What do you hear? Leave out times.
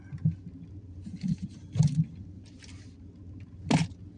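Steady low outdoor rumble, like road traffic.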